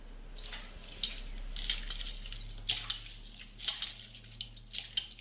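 A hand kneading raw minced beef and chopped onion in a stainless steel bowl for momo filling: wet squishing with irregular sharp clicks of the bowl and fingers against the steel.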